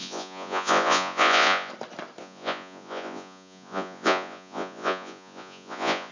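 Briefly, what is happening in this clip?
A dog playing with a large chew bone on a hardwood floor.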